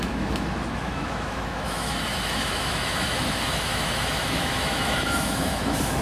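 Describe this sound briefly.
Norfolk Southern diesel freight locomotive running slowly with its train, a steady low engine rumble throughout, with several short bursts of hiss.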